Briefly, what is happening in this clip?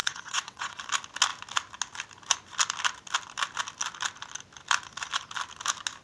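3x3 Rubik's cube being turned fast by hand.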